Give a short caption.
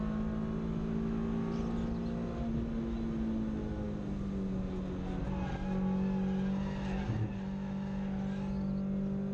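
Honda Civic EK's B16A2 1.6-litre VTEC four-cylinder engine heard from inside the cabin, held at high revs on track.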